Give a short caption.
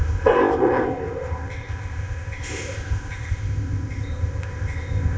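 Amtrak passenger train passing close by.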